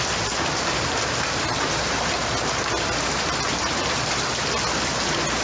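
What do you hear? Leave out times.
Steady rain falling, drops splashing into puddles on pavement and onto leaves.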